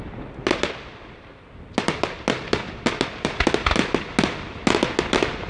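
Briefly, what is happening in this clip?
Daytime fireworks: aerial shells bursting in rapid volleys of sharp bangs.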